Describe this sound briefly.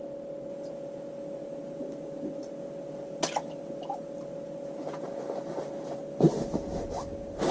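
A steady low hum.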